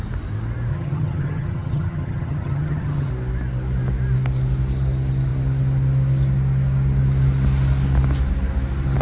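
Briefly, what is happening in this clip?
A motor vehicle's engine running at a steady low pitch, growing gradually louder, with a few faint clicks over it.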